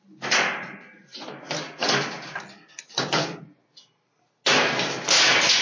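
Heavy steel plate scraping and clanking on the steel slats of a CNC plasma table as it is handled, in several rough bursts of a second or so, the loudest near the end.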